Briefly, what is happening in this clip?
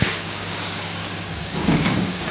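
Fish and tomato-onion masala sizzling steadily as it fries in a frying pan on a gas stove, with a few knocks and short clatters of cooking things.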